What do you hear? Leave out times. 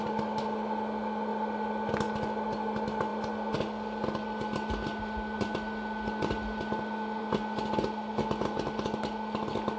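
Hot-air popcorn popper running: a steady fan-motor hum with a whine.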